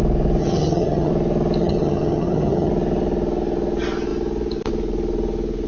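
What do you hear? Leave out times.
A steady low mechanical hum, like a motor running, with a few faint clicks.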